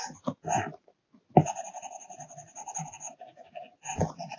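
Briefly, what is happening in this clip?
Stylus drawing on an iPad Pro's glass screen: short strokes starting and stopping with brief pauses, and a few sharp taps of the nib now and then.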